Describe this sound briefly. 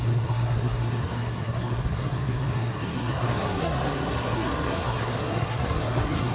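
Diesel-hauled commuter train going by.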